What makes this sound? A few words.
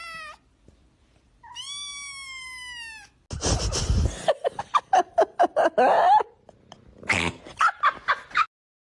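kitten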